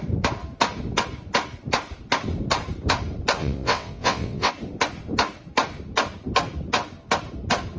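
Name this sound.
hammer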